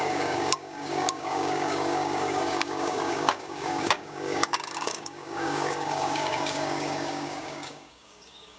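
A small motor-driven pump running with a steady hum, under scattered metallic clicks and knocks from a metal drier-core tin being handled and opened. The hum stops abruptly about seven and a half seconds in.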